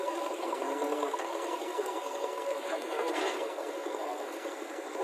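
Diesel engine of a JCB backhoe loader running steadily at a constant pitch.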